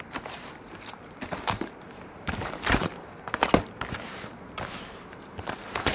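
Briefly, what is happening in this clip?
Shrink-wrapped cardboard baseball card boxes being set down and stacked on a table: a series of irregular knocks and taps, a few of them sharper and louder.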